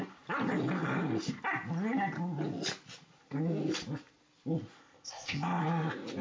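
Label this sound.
dog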